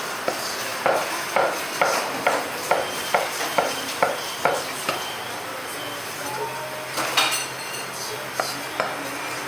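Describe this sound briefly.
Cleaver chopping roast duck on a round chopping block.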